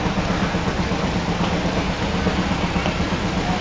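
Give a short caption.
A steady rushing din with a low hum running under it, without clear breaks or separate events.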